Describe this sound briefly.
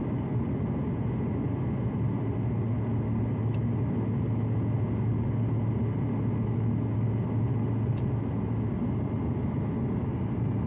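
Steady cabin drone of a passenger jet in flight: engine and airflow noise with a strong low hum, heard from inside the cabin.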